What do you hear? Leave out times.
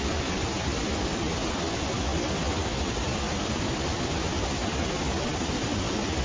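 Steady roar of the Rhine Falls' rushing whitewater, an even noise that holds without let-up.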